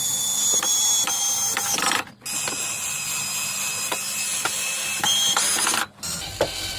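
Bosch 18V cordless drill running under load, boring a hole into a timber frame board with a steady motor whine. It stops briefly twice, about two seconds in and again about six seconds in.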